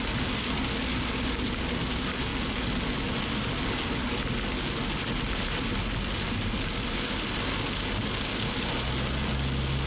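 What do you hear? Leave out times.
Heavy rain beating on a moving vehicle and tyres hissing through standing water, with the engine's low hum underneath.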